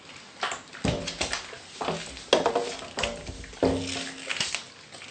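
Wet slime squelching and slapping as hands knead and lift it in a stainless steel tray, with several short pitched squeaks mixed in, the longest a held note about four seconds in.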